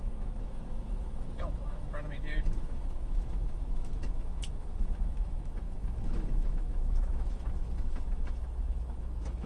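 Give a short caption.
Detroit DD15 inline-six diesel of a 2016 Freightliner Cascadia, heard from inside the cab, running steadily at low city speed with light cab rattles and creaks.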